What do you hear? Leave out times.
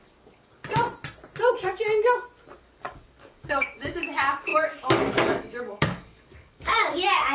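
A basketball bouncing on a concrete slab several times at irregular intervals, mixed with bursts of a young child's voice.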